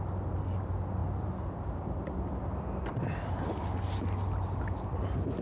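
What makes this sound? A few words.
fish splashing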